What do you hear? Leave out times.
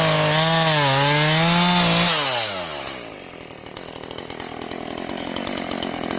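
Husqvarna 445 two-stroke chainsaw at full throttle, cutting through a birch log, its pitch dipping and wavering as the chain bites.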